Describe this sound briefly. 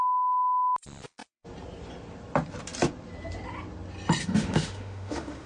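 Steady sizzling hiss of chicken pieces cooking in a foil pan on a charcoal grill.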